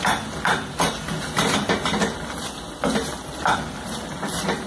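Wooden spoon stirring ground beef and vegetables in a stainless steel pan, knocking and scraping against the pan's side and bottom in irregular strokes about one or two a second.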